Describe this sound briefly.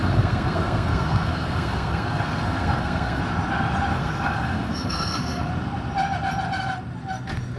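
Old Malaxa diesel railcar (DMU) heard from an open window.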